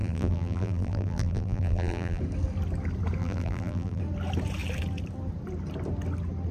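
Kayak paddle strokes through calm water: soft swishes and drips as the blade dips, over a steady low rumble.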